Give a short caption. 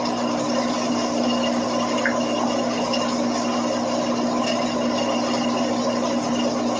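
Aquarium filtration running: a steady rush of moving water with a constant low hum underneath.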